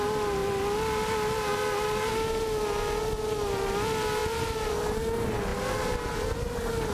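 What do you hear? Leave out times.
Mini hexacopter's six Tiger MN1806 2300kv brushless motors spinning 5x3 two-blade props.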